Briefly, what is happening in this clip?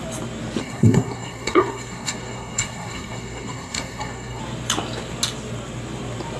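Metal spoon clinking and scraping against a plate of food in scattered light taps.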